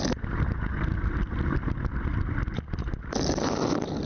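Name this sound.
tap water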